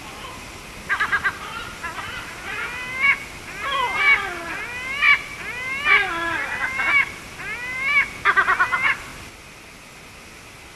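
Gull calling: a short rising note, then a string of harsh, gliding calls over about eight seconds, with a quick run of four or five notes near the start and another near the end.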